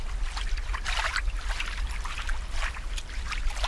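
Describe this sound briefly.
Water trickling and splashing, with many small irregular drips and splashes, over a steady low hum.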